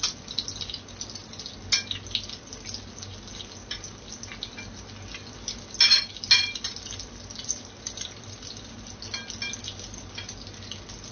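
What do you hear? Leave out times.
Tortang talong (egg-coated eggplant) frying in oil in a nonstick pan: a steady sizzle with frequent sharp pops and crackles.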